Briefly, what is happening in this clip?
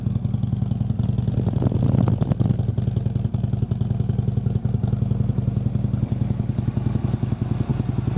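2015 Harley-Davidson CVO Ultra Limited's Twin Cam 110 V-twin starting up and idling steadily through its stock exhaust.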